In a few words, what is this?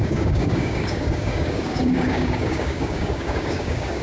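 street traffic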